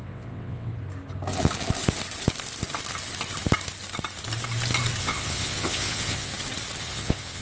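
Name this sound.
frying onions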